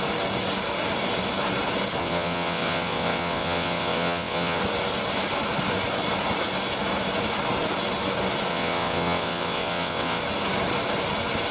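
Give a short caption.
Helicopter running on the deck with its rotors turning: a steady turbine whine with a constant high tone over an even rush, unchanging throughout.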